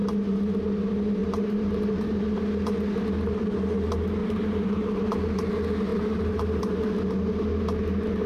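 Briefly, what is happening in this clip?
A steady low hum and rumble at a few fixed pitches, with faint scattered ticks.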